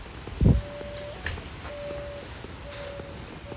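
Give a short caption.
Footsteps on a paved path, with a few heavier, irregular thumps scattered through.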